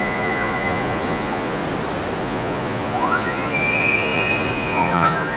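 Bull elk bugling, a rut call: a whistle that rises, holds high and steady for about a second and a half, then breaks into lower notes. A fainter high whistle at the start fades out about a second in.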